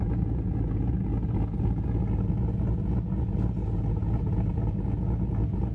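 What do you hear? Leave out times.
Supercharged 416-cubic-inch stroker V8 of a freshly assembled Goliath 6x6 pickup being revved, its pitch rising and falling over several blips.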